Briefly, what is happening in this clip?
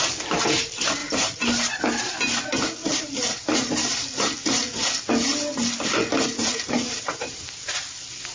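Chana dal, urad dal, coriander and cumin seeds being stirred with a wooden spatula in a non-stick frying pan as they dry-roast in a little oil: a quick run of scraping and rattling over a light sizzle.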